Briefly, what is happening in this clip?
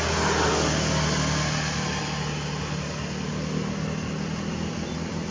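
A motor vehicle's engine running.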